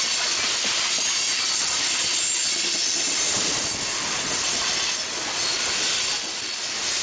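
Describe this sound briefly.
Freight train's open-top hopper cars rolling past on the rails.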